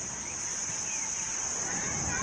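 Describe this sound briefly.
Steady, high-pitched chorus of insects in the countryside.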